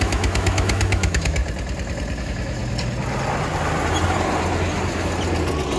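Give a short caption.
Diesel engines working hard under load in a tug of war: the Eicher 242 tractor and the Tata Sumo Gold pulling against each other on a tow strap, with a rapid, even clatter of engine firing.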